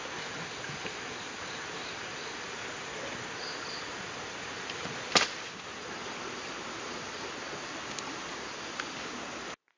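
Steady outdoor background hiss with faint scattered ticks, and a single sharp click a little past halfway. The sound cuts out abruptly near the end.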